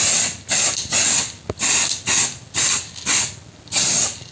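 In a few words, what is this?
spray can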